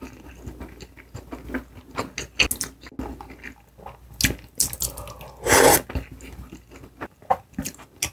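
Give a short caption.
Close-miked chewing of a full mouthful of spicy stir-fried noodles: wet, crunchy clicking chews that come in bursts.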